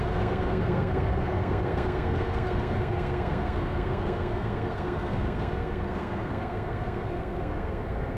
Brussel-Congres, Brussel, België - Brussel Congres Entry Hall
Entry hall of the semi-abandoned Brussel-Congres train station. Trains in the tunnels below, a creaking door leading to the tracks where workmen are working. Towards the end, the climate protesters arrive outside.
Bruxelles, Belgium, 31 January 2019